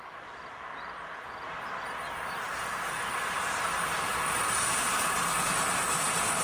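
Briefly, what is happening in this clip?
DB Class 110 electric locomotive hauling passenger coaches, approaching on open track: the steady rush of wheels on rail grows louder throughout.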